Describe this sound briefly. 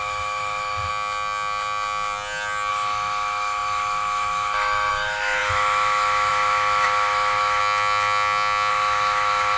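Cordless electric hair clipper buzzing steadily as it cuts a short fade on the back and sides of the head.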